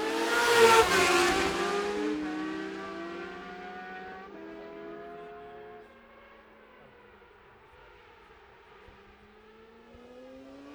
Jacksons Ln, Scarborough, UK - olivers mount road racing ... 2021 ...
bob smith spring cup ... 600cc heat 3 race ... dpa 4060s to MixPre3 ...